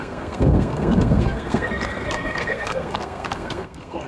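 Horse hooves clip-clopping on a street, with a wavering horse whinny in the middle.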